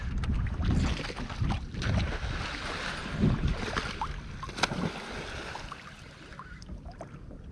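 Wind buffeting the microphone and water lapping against a kayak hull, with a few sharp knocks around the middle. The wind rumble drops off about six seconds in.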